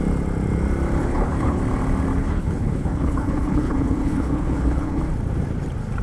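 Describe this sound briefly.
Motorcycle engine running while the bike is ridden, heard from on the bike.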